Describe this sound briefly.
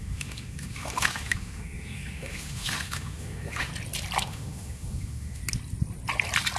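Shallow muddy water sloshing and trickling as someone wades through it and pulls plants up from it, with scattered short sharp clicks and splashes.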